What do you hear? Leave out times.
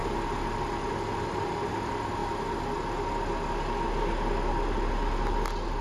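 Audi A7's engine running steadily near idle as the driverless car slowly reverses itself into a space in a concrete parking garage, over a constant hum.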